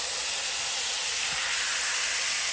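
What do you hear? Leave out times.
Whole chicken sizzling in oil in a stainless steel wok.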